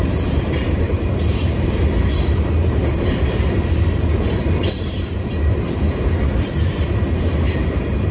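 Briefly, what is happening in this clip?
Loaded covered hopper cars of a freight grain train rolling past at close range, a steady low rumble of wheels on rail with repeated short high-pitched wheel squeals. The train is drifting downgrade, so the mid-train locomotives are not working hard.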